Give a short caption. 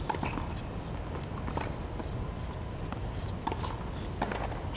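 Tennis balls struck by racquets and bouncing on a hard court during rallies: a series of sharp, irregularly spaced knocks.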